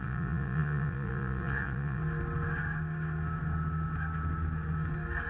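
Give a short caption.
Engine of a Logbullet miniforwarder running steadily as the small tracked machine drives along, an even drone with no change in speed.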